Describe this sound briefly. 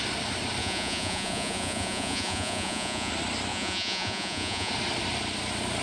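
09-3X track tamping machine working: its diesel and hydraulics run loud and steady.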